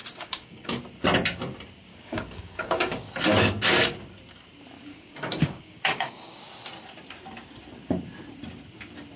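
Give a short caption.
Irregular knocks, clicks and scrapes of the sheet-metal cover plate and panels of a Bryant high-efficiency gas furnace being handled and pulled at by hand.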